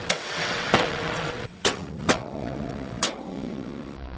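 Five sharp knocks, spaced unevenly over about three seconds, over a steady hiss and a faint hum.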